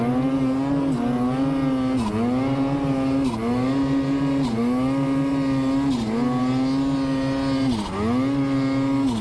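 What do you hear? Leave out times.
Turbocharged Lynx snowmobile engine running at high revs through deep snow.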